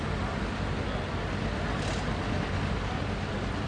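Allis-Chalmers farm tractor engine running steadily with a dense low rumble.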